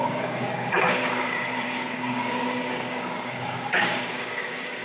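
Oxy-fuel brazing torch flame hissing over a steady hum, broken by two sharp clicks about three seconds apart.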